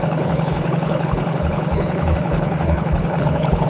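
Small boat's motor running steadily at low speed, a constant low hum, with water washing past the hull and an uneven low rumble of wind on the microphone.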